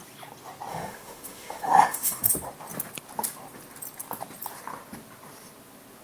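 Golden retriever playing with a black rubber chew toy: short whimpering noises from the dog, the loudest about one and a half seconds in, mixed with sharp clicks and knocks as it mouths and paws the toy.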